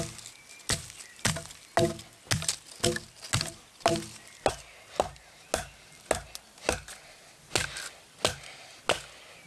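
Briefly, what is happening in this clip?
Machete being batoned down through a stick of wood to split it.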